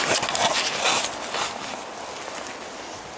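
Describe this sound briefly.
Footsteps and rustling on stony ground and dry brush.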